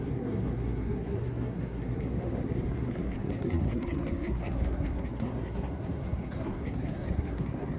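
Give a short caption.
Two small leashed dogs walking on a wooden boardwalk.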